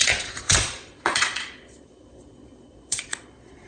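Plastic ricotta tub being opened by hand: several sharp crackles and snaps as the lid is pried and pulled off in the first second and a half, then a couple of faint clicks about three seconds in.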